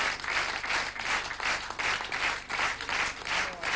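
Theatre audience clapping in unison, a steady rhythm of about two to three claps a second: rhythmic applause calling for an encore.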